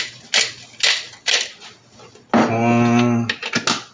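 Spice shaker shaken over a pot of beef, giving sharp ticks about twice a second for the first second and a half. This is followed by a man humming one steady low note for about a second, and a few light clicks.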